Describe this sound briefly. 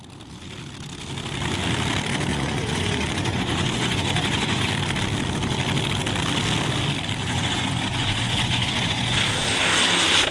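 Modified pulling tractors' racing engines at full throttle under load.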